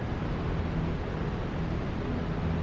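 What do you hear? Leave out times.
A waterfall's steady rush of falling water, pouring down a cliff.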